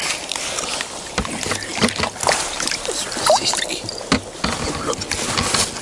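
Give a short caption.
Handling noise: irregular knocks, scrapes and rustles as a freshly caught large roach is gripped and held over wet ice, with the camera rubbing close by.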